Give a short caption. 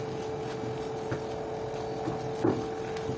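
Wooden spoon stirring a wet tapioca-and-egg batter in a stainless steel bowl.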